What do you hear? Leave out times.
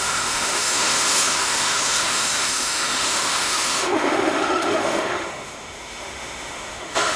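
Hand-held cutting torch hissing steadily as it cuts through steel plate.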